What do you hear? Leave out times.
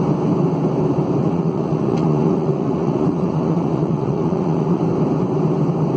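Steady cabin noise inside a Boeing 757-200 in flight: the even rushing hum of the engines and airflow past the fuselage, heard from a window seat over the wing.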